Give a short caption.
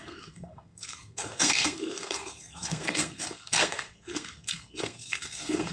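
A person chewing and crunching a mouthful of crunchy food close to the microphone, in several louder bouts.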